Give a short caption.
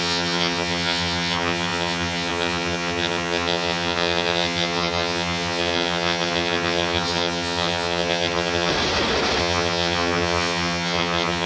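Loaded coal hopper cars of a freight train rolling steadily past, a continuous heavy noise of steel wheels on rail.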